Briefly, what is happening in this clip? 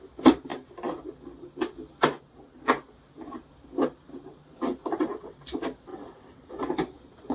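Shoe box panels being handled and fitted together by hand: irregular clicks, knocks and rubbing as pieces are pressed and dropped into place during assembly.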